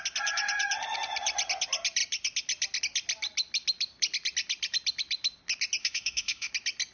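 Lovebird singing with its beak open: a long, rapid trill of high chirps, about ten a second, broken twice briefly in the second half. A lower, drawn-out sound runs beneath the trill for about two seconds near the start.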